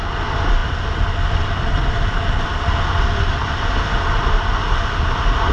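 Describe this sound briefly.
Wind buffeting a helmet-mounted camera and downhill skateboard wheels rolling on asphalt at racing speed, a steady loud rush with deep rumble.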